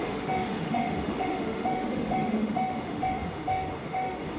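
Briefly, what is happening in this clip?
Container freight train of Koki flat wagons rolling past, wheels and bogies rumbling and clattering on the rails, the noise slowly fading.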